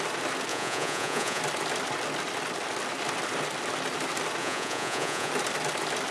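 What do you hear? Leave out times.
Heavy rain falling steadily on a car's roof, heard from inside the car as a dense, even patter.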